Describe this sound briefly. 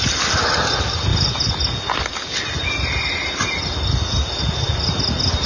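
Insects trilling, with a steady high whine and rapid pulsing chirps above it, over an uneven low rumble. A few sharp clicks break in.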